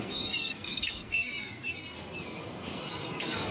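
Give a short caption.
Birds chirping and calling over a steady wash of surf.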